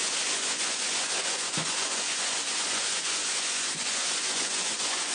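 A clear plastic bag of dry cat kibble being squeezed and kneaded by hand to mix in added supplements: continuous crinkling of the plastic and rustling of the kibble shifting inside.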